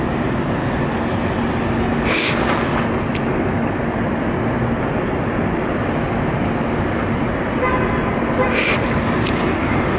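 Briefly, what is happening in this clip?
Steady city background rumble with a constant low hum, broken by four brief hisses spread through.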